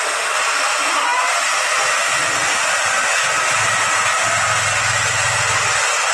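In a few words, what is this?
hiss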